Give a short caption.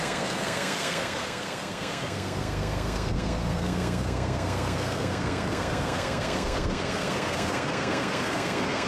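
Hurricane-force wind and heavy storm surf crashing against the shore, a continuous loud rush.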